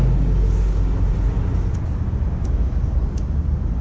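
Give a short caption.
An engine running close by.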